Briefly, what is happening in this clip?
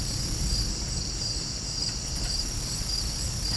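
Crickets and other night insects chirping steadily.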